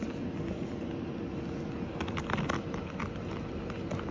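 A hand rubbing and parting a dog's fur close to the microphone, giving a short run of soft crackling rustles a little past the middle over a faint steady hum.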